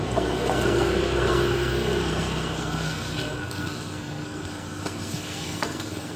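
A steady mechanical hum with a few held tones, loudest at first and fading after about three seconds, with a light click near the end.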